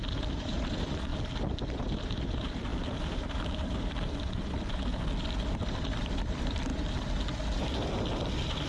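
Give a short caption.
Loud, steady wind rushing over the microphone of a camera on a moving bicycle, with a low rumble underneath.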